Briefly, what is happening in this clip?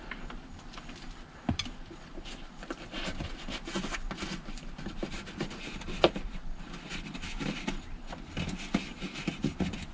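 Handling noise from a dash cam cable being tucked under a vehicle's headliner trim: the loose coil rustling, with scattered light clicks and taps against the plastic trim.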